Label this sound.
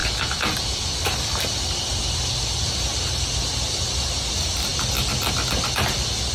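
animal call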